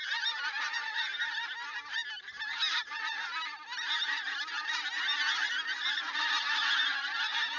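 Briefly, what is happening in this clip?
A large flock of pink-footed geese calling in flight overhead: a dense chorus of many overlapping honks.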